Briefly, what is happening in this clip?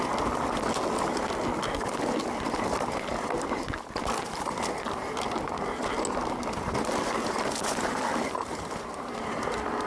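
Specialized Levo electric mountain bike ridden along a dirt singletrack: tyres rolling over the dirt with frequent sharp knocks and rattles from the bike over bumps and roots, over a wavering whine from the pedal-assist motor.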